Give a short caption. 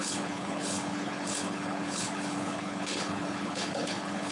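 Chef's knife bone-cutting a large pike conger (hamo) on a wooden board.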